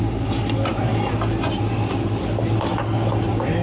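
Light metal clicks, knocks and scraping as parts of a short-throw shifter are handled and worked into place under a car, over a steady low hum.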